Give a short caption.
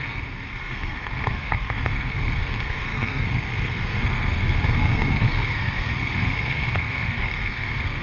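2008 Audi RS4's 4.2-litre V8 running hard on track, heard from inside the cabin with wind and road noise.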